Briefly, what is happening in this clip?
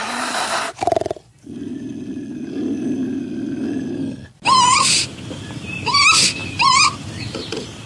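Animals growling and crying out in a string of short snippets that start and stop abruptly.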